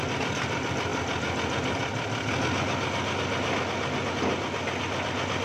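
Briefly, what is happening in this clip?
Old backhoe's diesel engine running steadily, heard from inside the open cab while the boom and bucket are worked.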